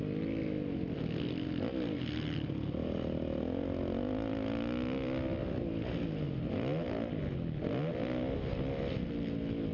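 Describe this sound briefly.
Yamaha motocross bike's engine heard from the rider's helmet, revving hard and backing off again and again as the rider works the throttle and gears round the track.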